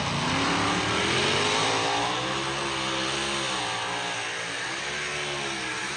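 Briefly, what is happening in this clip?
A pulling truck's engine runs at full throttle under load as it drags the sled down the track.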